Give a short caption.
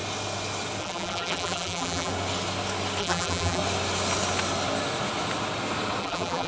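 Engine running steadily with a low, even drone, with a few faint knocks.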